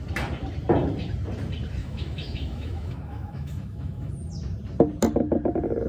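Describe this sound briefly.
Light handling knocks from a silver tobacco pipe with a wooden stem.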